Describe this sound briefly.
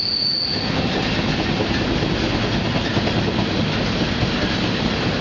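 Loud, steady rolling noise of a moving freight train heard from aboard a car.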